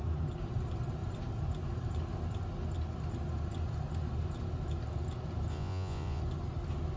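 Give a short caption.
Howard Miller 612-437 mantel clock movement ticking at an even rate over a steady low hum.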